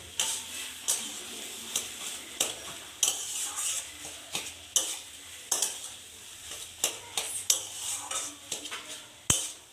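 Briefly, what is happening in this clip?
Metal spatula stirring and scraping a dry potato-and-soybean curry in a metal kadai, with a light sizzle of the frying.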